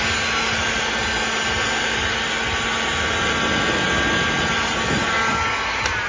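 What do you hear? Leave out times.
Electric heat gun blowing steadily, warming the van's body panel to soften the adhesive of an old badge.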